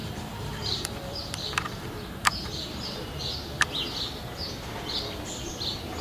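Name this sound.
bird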